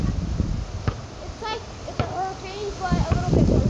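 Distant voices talking and calling out between about one and three and a half seconds in, over a low rumble of wind on the microphone, with a couple of sharp knocks.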